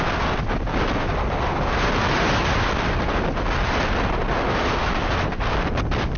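Strong wind buffeting the microphone over the steady rush of breaking surf from a rough, foamy sea.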